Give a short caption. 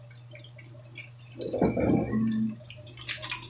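Shrimp-paste and cabbage omelette patties shallow-frying in a nonstick pan: the hot oil pops and spits softly in scattered small pops, over a low steady hum.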